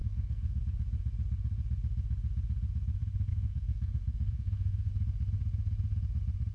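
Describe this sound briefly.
Quad bike engines idling with a steady, even low throb.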